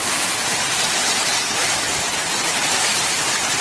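Torrential rain driven by strong wind: a steady, dense hiss with a low, fluttering rumble underneath.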